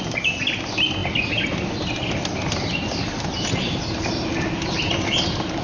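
Many small birds chirping at once in garden trees, short quick chirps overlapping throughout.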